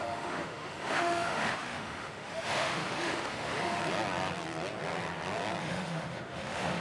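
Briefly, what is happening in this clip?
Motocross bike engines racing on a dirt track, their pitch rising and falling as riders open and close the throttle, over a crowd of spectators talking.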